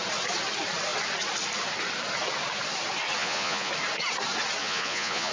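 Dry leaf litter crackling and rustling under macaques moving on the forest floor, over a steady outdoor hiss, with a sharp click a little past four seconds in.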